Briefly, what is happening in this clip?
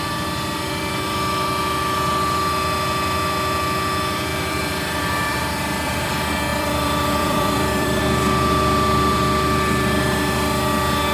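Polar N92 Plus paper guillotine switched on and running idle: a steady machine hum with several constant tones.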